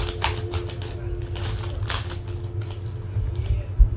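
Trading cards and pack wrappers being handled, several short rustling swishes, with a knock on the table about four seconds in.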